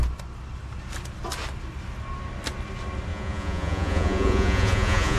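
A motor engine running, growing louder over the second half. A single loud knock comes right at the start, and a few faint clicks follow.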